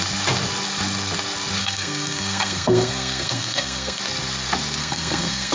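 A spoon stirring and scraping mashed potato and fried onions around a metal pan over the flame, with a low sizzle of oil underneath. The spoon knocks loudly against the pan once about three seconds in and several times near the end.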